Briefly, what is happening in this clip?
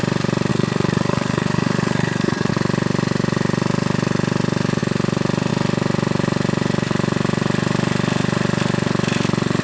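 Generator engine running steadily at a constant speed, with an even, rapid low beat.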